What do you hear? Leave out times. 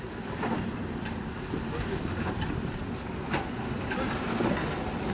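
Steam locomotive moving slowly.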